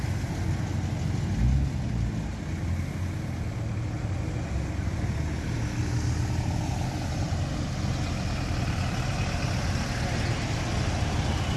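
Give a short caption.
Cars and trucks driving slowly past one after another, with a steady low engine rumble throughout.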